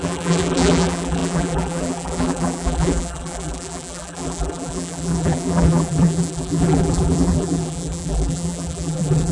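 Thunder rolling and rumbling loudly for several seconds over steady rain. It swells again about five and a half and nine seconds in, then dies away near the end.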